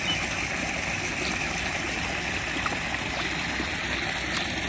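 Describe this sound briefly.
Steady trickling, running water in a koi pond.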